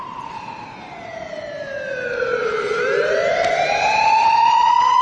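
Eerie film-score tone: one pitched tone slides slowly down for about three seconds, then a second tone slides back up, swelling louder as it rises.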